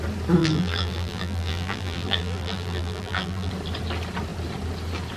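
Close-miked chewing of a mouthful of burger: soft wet mouth clicks and smacks scattered through, with a brief closed-mouth 'mm' about half a second in.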